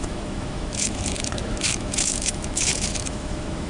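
A few short, crisp rustles from something being handled at the painting table, starting about a second in and bunching together in the middle.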